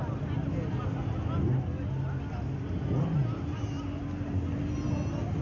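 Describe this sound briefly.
Crowd chatter and babble over the steady low running of motorcycle engines.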